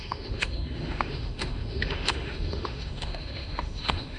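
Knife strokes carving a wooden stick to a point for a tent peg: short, sharp cuts at irregular intervals, about two a second. Birds chirp in the background.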